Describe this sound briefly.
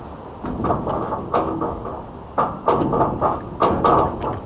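A camera shutter firing repeatedly: a dozen or so short, sharp clicks at irregular intervals.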